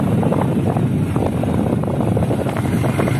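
Wind buffeting the microphone over the steady running of a motorcycle being ridden along a lane.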